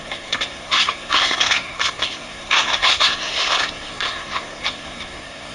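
Small metal wood-burning stove handled and set down on a flat stone: a run of light metallic clinks and scrapes, in two main clusters, one starting about half a second in and one about two and a half seconds in, with a few lighter taps after.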